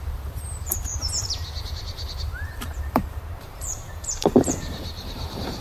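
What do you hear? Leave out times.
Small birds chirping and trilling in repeated short phrases over a steady low rumble, with a few sharp clicks and knocks from a hand-turned auger bit and ratchet boring into a dead wooden stump.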